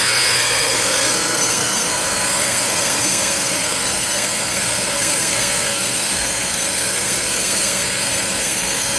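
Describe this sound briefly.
Bissell Spot Clean portable carpet extractor running steadily with a loud suction whoosh.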